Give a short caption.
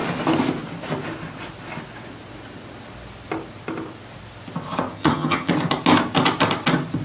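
A wooden block tool with a steel blade scraping and rubbing along a wooden workpiece on a bench, in short strokes mixed with light wooden knocks.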